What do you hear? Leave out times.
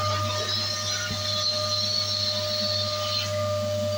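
Electric balloon pump running steadily, a motor hum and whine with rushing air, as it inflates a latex balloon.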